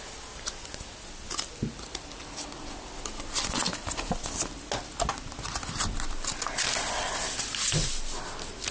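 A folded paper checklist leaflet being unfolded and smoothed flat by hand: irregular crinkling and rustling of paper with small clicks, busiest in the middle and toward the end.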